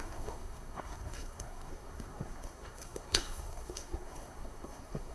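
Close-miked chewing of chicken nuggets: irregular soft mouth clicks and wet smacks, with one sharper click a little past the middle.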